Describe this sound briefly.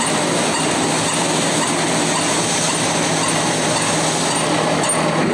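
Automatic welded wire mesh machine running: a steady mechanical clatter over a constant low hum.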